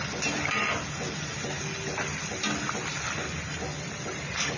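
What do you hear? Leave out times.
Banana slices sizzling steadily as they deep-fry in hot oil in a kadai, with a few short scrapes and clinks of a metal mesh strainer and ladle against the pan as the chips are lifted out.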